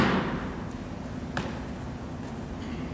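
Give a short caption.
A snapped football smacking into a holder's hands, loud and echoing in an indoor turf facility. A small tap follows.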